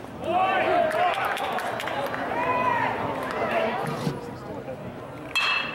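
Spectator voices chattering in the stands, then a sudden sharp ping near the end as a metal baseball bat strikes the ball.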